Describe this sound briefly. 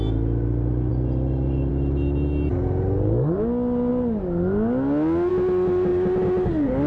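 Suzuki Hayabusa's inline-four engine running at low revs in traffic.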